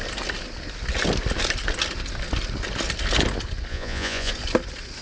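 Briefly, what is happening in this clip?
Mountain bike descending a rough dirt trail at speed: wind buffeting the microphone with a heavy low rumble, tyres running over dirt, and a steady stream of rattles and knocks from the bike over bumps.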